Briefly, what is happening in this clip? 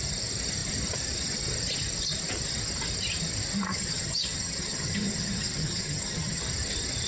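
Steady chorus of insects trilling, a continuous high-pitched pulsing buzz, with a few faint sharp ticks.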